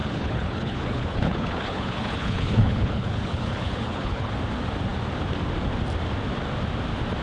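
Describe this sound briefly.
Wind buffeting the microphone with water washing, broken by several low thuds as a small iceberg breaks apart and falls into the sea.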